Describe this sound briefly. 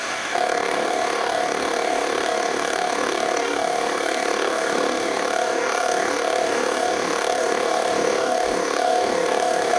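Vertical milling machine running, its dovetail cutter taking a 60-degree undercut along a cast iron lathe gib: a steady mechanical hum with a few constant tones.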